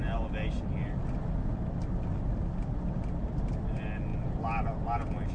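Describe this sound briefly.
Steady low drone of a semi truck's engine and road noise heard inside the cab while cruising on the highway.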